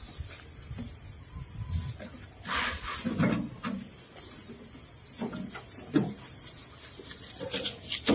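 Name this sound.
sheep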